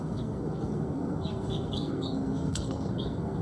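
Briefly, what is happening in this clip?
Small birds chirping: short, scattered high chirps over a steady low background rumble.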